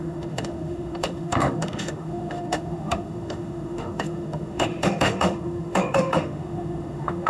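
Irregular knocks and clinks of a tool muddling ingredients inside a stainless steel cocktail shaker tin. The taps come in a quick ringing run about four and a half to six and a half seconds in, with one sharper knock near the end.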